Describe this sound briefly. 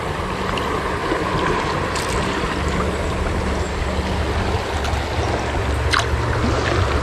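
Steady rush of flowing river water.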